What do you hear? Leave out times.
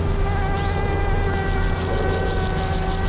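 Flies and bees buzzing around a flowering onion head, a steady hum of several slightly wavering tones. Over it, meadow insects chirr in fast, high-pitched pulses from the surrounding grass.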